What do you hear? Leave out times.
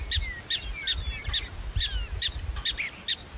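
Black-tailed prairie dog barking its alarm call.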